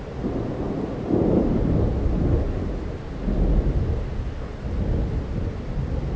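A deep, noisy rumble that swells about one and a half seconds in and again near four seconds, like rolling thunder.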